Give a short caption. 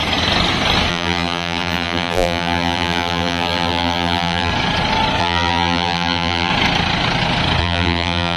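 Diesel engines of a Mahindra Arjun Novo tractor and a JCB 3DX backhoe loader running steadily.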